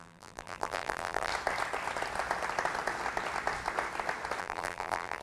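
Audience applauding: many people clapping, building up within the first second and then going on steadily.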